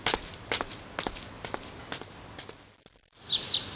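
Soft footsteps of a person walking away, about two steps a second, fading out. After a brief silence, two short bird chirps near the end.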